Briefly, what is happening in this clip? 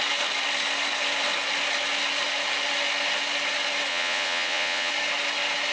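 Two quick clicks.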